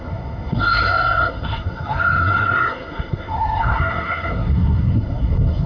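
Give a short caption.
Women shouting and cheering on a break down the field, in several long, high-pitched drawn-out cries, with a low rumble underneath.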